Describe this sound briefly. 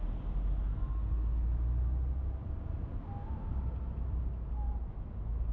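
Road and traffic noise heard while driving, a steady noise with a few faint whining tones.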